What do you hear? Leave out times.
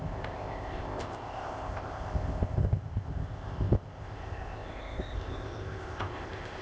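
Skid-steer loader engine running steadily, a low hum, with a few scattered knocks and clunks.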